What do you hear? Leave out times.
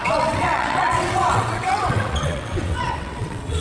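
Indoor basketball game on a hardwood court: a ball being dribbled, sneakers squeaking on the floor, and players and spectators calling out.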